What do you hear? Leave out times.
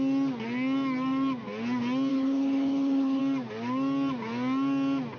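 Two-stroke mountain snowmobile engine revving under throttle.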